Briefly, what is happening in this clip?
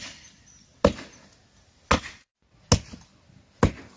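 A machete chopping into a wooden trunk near its base.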